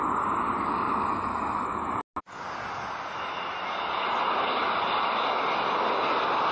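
Jet airliner takeoff noise: a Boeing 737 climbing away, a brief cut, then a McDonnell Douglas MD-80's rear-mounted Pratt & Whitney JT8D engines at takeoff power, growing louder as it climbs out toward overhead.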